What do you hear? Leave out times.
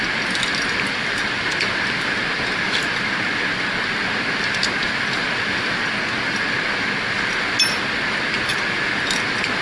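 Metal climbing gear clinking on a climber's harness, carabiners and quickdraws knocking together in scattered small clusters as she climbs, over a steady hiss.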